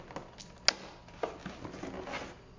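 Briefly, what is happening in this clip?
Cardboard box being opened by hand: flaps pulled and lifted, cardboard and paper-pulp packing rustling and scraping.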